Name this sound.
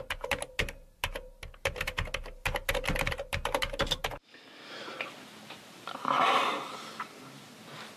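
computer keyboard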